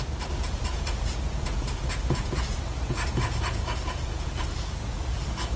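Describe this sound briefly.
Graphite pencil scratching on drawing paper in short, scattered sketching strokes.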